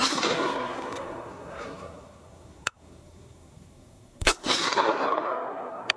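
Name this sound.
rifle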